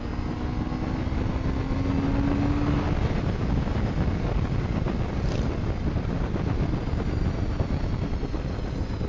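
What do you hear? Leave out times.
Motorcycle riding at speed.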